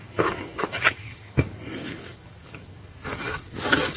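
Cardboard board-game tiles being slid and set down on a quilted fabric surface: faint, scattered scrapes and taps, with one sharper tap about one and a half seconds in.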